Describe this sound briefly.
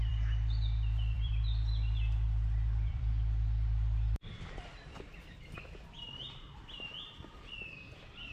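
Songbirds singing in short chirping phrases.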